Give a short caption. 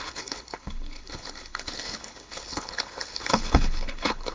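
Foil wrappers of trading-card packs being torn open and crinkled by hand, in irregular rustling bursts, with a few dull thumps.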